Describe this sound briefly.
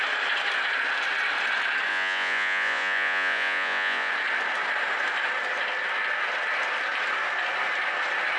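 O gauge model train running along the layout's track: a steady rumble of metal wheels on the rails, with a faint high steady tone above it.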